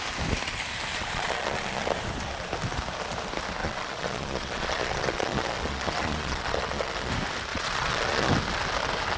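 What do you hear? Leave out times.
Strong storm wind gusting over a GoPro's microphone in heavy rain: an uneven, buffeting rumble over a steady rain hiss, with scattered light taps.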